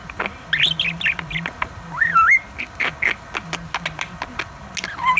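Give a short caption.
Male budgerigar chattering: a stream of quick clicks mixed with warbling whistled chirps that rise and fall in pitch.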